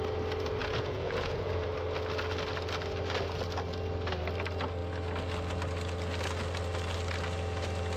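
Bobcat skid steer's diesel engine running steadily while the machine pushes into a pile of sawmill slabs, wood cracking, snapping and splintering throughout.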